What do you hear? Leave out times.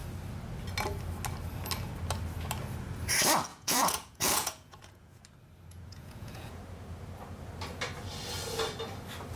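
Light tool clinks and handling noise.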